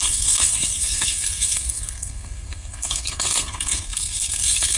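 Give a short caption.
Irregular clinks, scrapes and knocks of utensils against pots and dishes while cooking.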